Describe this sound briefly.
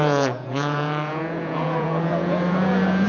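Citroën DS3 R1 rally car's engine at high revs.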